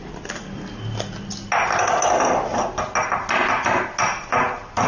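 Metal spoon tapping and scraping against a glass dessert bowl while ice cream is spooned in: quiet at first, then a quick run of about eight clinks starting a little under two seconds in.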